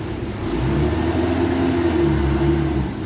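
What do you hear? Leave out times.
Toyota forklift engine working.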